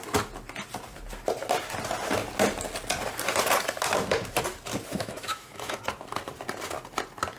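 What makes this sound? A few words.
shrink wrap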